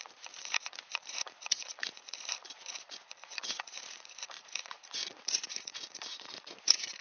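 Paper banknotes rustling and crinkling as they are handled and pushed through the slot of a 3D-printed plastic coin bank, a continuous patter of small rustles. A few sharper clicks come near the end.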